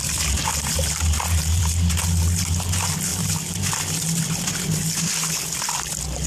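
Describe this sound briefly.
Gritty bajri (gravel-sand) blocks crumbling and squelching in hands in a basin of water: crunchy crumbles falling in, with sloshing and splattering as the wet material is kneaded. Many small crackling clicks, with a low rumble underneath.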